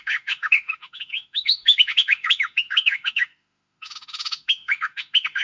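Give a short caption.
Stripe-throated bulbul singing repeated phrases of rapid bubbling, warbling notes.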